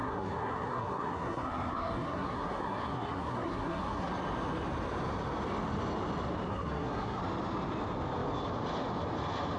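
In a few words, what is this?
jet engine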